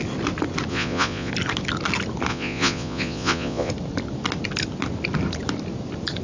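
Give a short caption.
Close-miked eating of fresh strawberries and Oreo cookies: wet biting and chewing with crisp crunches.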